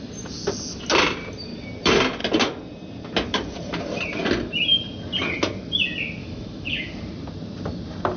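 A cast iron griddle clanks several times as it is set down and shifted on the steel grate of a Coleman two-burner propane stove, loudest about two seconds in. Birds chirp in the background.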